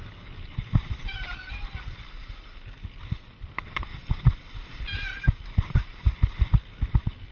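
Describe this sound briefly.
Santa Cruz Nomad mk2 full-suspension mountain bike rattling and clattering as it rolls down a rough dirt and stone trail, heard from a chest-mounted camera: tyres crunching over loose ground with rapid clicks and knocks from the bike.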